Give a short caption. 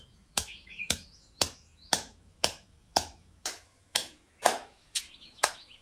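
Stone pestle pounding in a granite mortar, crushing ginger.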